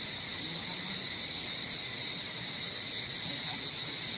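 Steady chorus of insects in the trees, a continuous high-pitched drone.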